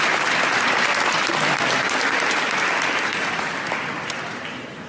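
Audience applauding, a dense patter of clapping that fades away over the last two seconds.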